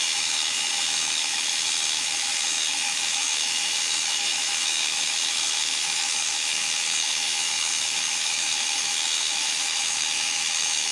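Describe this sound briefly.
SJ-201 electric boat winch running under power, its motor and gears turning the wire-rope drum: a steady mechanical whir with a constant whine.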